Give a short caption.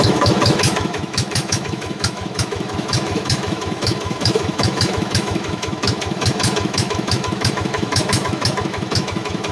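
Small single-cylinder diesel engine, just started and smoking, running slowly with separate, evenly spaced firing beats.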